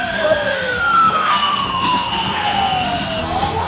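A siren wailing in a slow cycle: its pitch falls steadily for about three seconds, then starts to rise again near the end.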